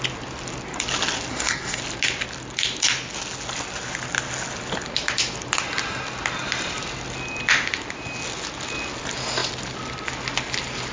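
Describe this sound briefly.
Steamed king crab shell being cracked, snipped with kitchen scissors and pulled apart by gloved hands, with plastic gloves crinkling: an irregular scatter of sharp cracks and snaps.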